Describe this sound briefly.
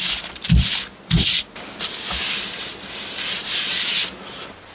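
A few soft taps of a silicone spatula in a glass bowl of tart dough.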